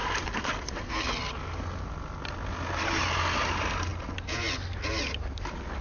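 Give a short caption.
Electric drive motor and gearbox of a radio-controlled toy Hummer H2 truck whining.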